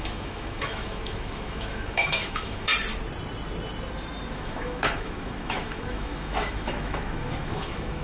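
Steel spoon clinking and scraping against a cooking pot and pan as thick cooked dal is scooped and stirred into onion-tomato masala: a few separate clinks, the loudest about three seconds in, over a faint steady background.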